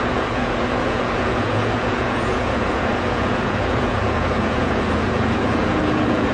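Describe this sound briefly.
A steady low hum with several faint held tones.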